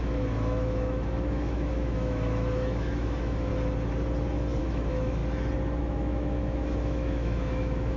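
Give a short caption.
Takeuchi TB145 mini excavator's diesel engine and hydraulics running steadily under load, driving a hydraulic stump grinder that mills down into a tree stump, heard from inside the cab. A continuous drone with a constant whine over it, and no let-up.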